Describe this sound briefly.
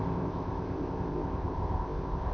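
Dark, sustained horror-film drone of layered held tones.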